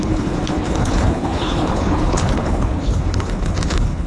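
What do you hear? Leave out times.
Eurasian tree sparrows pecking seed off a wooden board.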